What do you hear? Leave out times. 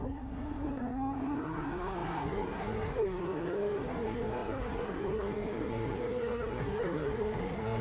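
Yamaha R6 inline-four sportbike engine accelerating hard through the gears.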